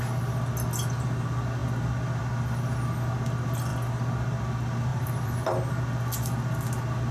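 Laboratory fume hood's exhaust fan running with a steady low hum, overlaid by a few light clicks and knocks from handling a glass volumetric flask as it is sealed with parafilm and tipped to mix. The sound stops abruptly near the end.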